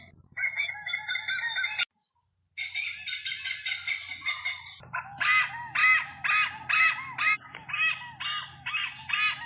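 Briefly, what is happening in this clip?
Hornbill calls.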